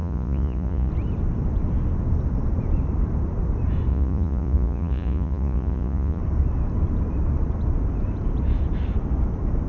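Distant steam locomotive working hard, heard as a low steady rumble, with birds calling a few times over it.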